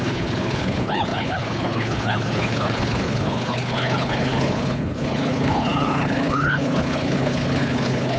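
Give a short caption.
Dune buggy engine revving up.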